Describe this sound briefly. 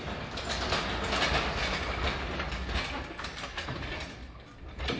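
Irregular metal clattering and scraping over a low rumble.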